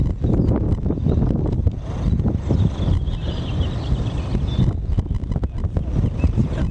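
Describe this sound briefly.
Wind buffeting the camera microphone, a steady low rumble, with the faint hoofbeats of a horse cantering and jumping small fences.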